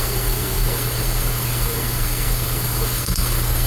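A quick double click of a computer mouse about three seconds in, over a faint, steady low hum.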